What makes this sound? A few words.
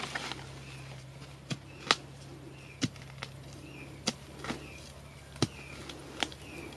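digging tool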